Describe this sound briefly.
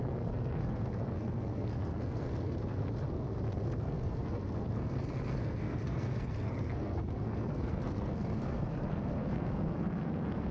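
Loud, steady wind buffeting on an action camera's microphone while a mountain bike rides fast along a trail.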